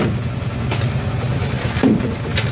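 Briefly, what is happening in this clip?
A fishing boat's engine running steadily with a low drone, over which come a few sharp knocks.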